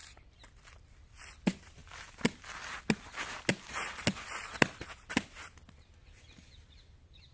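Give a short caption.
Footsteps on a concrete path.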